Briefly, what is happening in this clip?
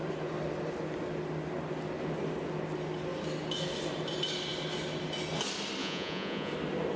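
Steel weight plates and collars on a loaded bench-press barbell clinking and knocking as the loaders change the weight.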